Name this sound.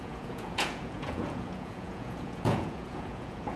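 knock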